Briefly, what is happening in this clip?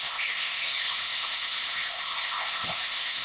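Onion-and-spice masala with freshly added chopped tomato sizzling steadily in a stainless steel karahi as it is fried down and stirred, with a few light knocks from the silicone spatula.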